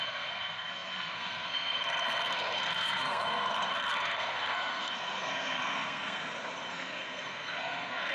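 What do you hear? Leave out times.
Turbofan engines of a Brazilian Air Force Embraer ERJ-family jet at takeoff power during its takeoff roll.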